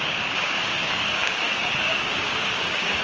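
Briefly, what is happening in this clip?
Steady rush of a rain-swollen mountain river in flood, its muddy rapids running hard close by, with rain falling.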